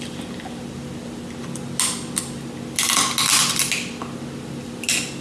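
Crab leg shells cracking and snapping as they are broken apart by hand and bitten. There is one crack, then a quick flurry of crisp cracks about two and a half to three and a half seconds in, then a single crack near the end.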